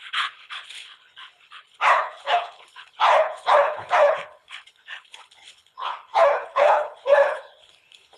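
A dog barking in three short bouts of two to four barks each, with fainter short yelps in the first two seconds.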